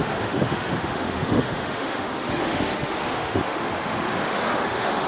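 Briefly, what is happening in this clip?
Rough, stormy sea surging and breaking against a seawall directly below, with a steady rush of churning surf. Wind gusts buffet the microphone throughout.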